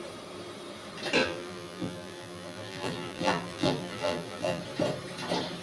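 Steady hiss of a kerosene stove burning under a kadhai of frying oil. A sharp knock comes about one and a half seconds in, and from about three seconds in comes a run of short knocks and clatters, a few each second.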